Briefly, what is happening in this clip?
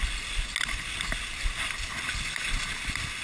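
Dog sled runners hissing steadily over packed snow, with scattered sharp clicks and knocks from the sled frame.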